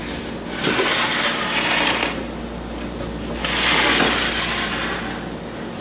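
Metal cases of two rack-mount units scraping and sliding on a stone countertop as they are turned around by hand. There are two rubbing swells, about half a second in and again about three and a half seconds in, over a steady low hum.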